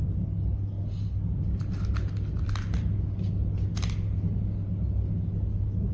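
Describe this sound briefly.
A steady low hum with a few faint handling clicks.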